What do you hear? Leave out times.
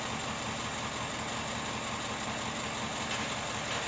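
Steady drone of heavy diesel machinery, an excavator and a dump truck running at work, with a few faint knocks scattered through.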